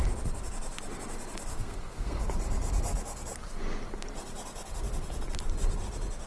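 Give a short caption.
Graphite pencil shading on sketchbook paper: an irregular back-and-forth scratching of short strokes, with occasional low bumps.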